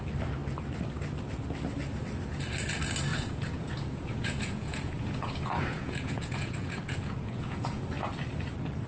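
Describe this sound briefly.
Toy poodle eating from its bowl: faint chewing and scattered clicks.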